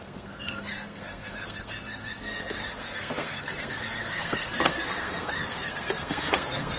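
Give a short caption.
A flock of birds calling.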